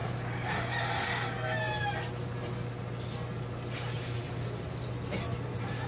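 A rooster crowing once, about a second in: one call of about a second and a half that falls in pitch at the end, over a steady low hum.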